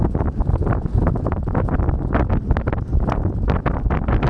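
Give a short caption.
Racehorses galloping on turf, their hoofbeats heard from the saddle as a dense run of thuds under heavy wind rumble on the microphone.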